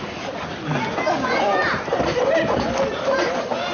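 Several people's voices in the background, talking and calling out over one another, without any one clear speaker.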